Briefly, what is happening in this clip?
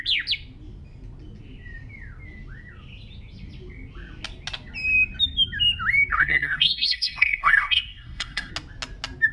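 White-rumped shama singing in four bursts of rich, rapid whistled phrases, many notes sliding downward, with sharp clicking tack notes between the phrases.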